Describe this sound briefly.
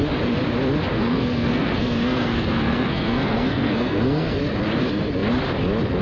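Beta RR250 two-stroke enduro motorcycle engine running hard, its pitch rising and falling again and again as the throttle is worked while riding through sand. The sound is picked up by a camera mounted on the bike.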